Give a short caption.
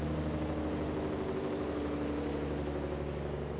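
Diesel semi-truck engines passing close by and pulling hard, with steady deep engine tones.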